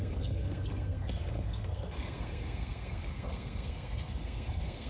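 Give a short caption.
Outdoor ambience: a steady low rumble.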